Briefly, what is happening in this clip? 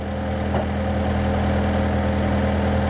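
John Deere tractor's diesel engine idling steadily while a snowplow is pinned to its hitch.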